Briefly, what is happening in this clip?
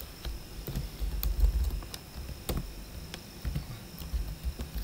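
Computer keyboard being typed on: irregular, separate key clicks with short pauses between them.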